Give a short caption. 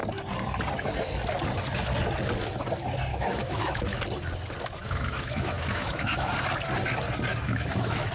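Bully puppies breathing with a raspy, snorting wheeze while being bathed, with water splashing and sloshing in the tub. The wheeze comes from their short muzzles, worst in the pup with the shortest nose.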